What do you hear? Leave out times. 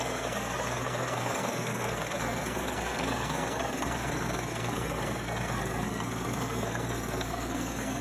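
Mobile vibrating screen sifting railway ballast, with stones rattling across the perforated screen deck and a mini excavator's diesel engine running steadily.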